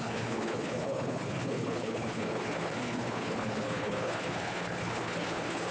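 Vario CH-47 Chinook scale model helicopter hovering, its two motors and tandem rotors running steadily: a drone of several pitches over a rushing noise.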